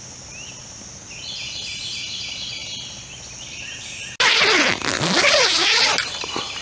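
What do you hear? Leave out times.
Woodland wildlife chorus.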